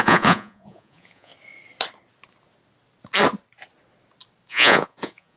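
Plastic acrylic-paint squeeze bottle sputtering as paint and trapped air are forced out: a quick run of about six raspy spurts at the start, then a few single spurts later.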